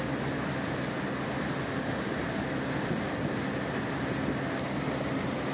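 Axis wake boat's inboard engine running steadily under way, mixed with the loud rush of its churning wake water; an even, unbroken roar.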